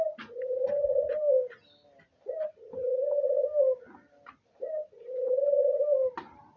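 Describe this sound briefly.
Albino dove cooing its breeding call over and over.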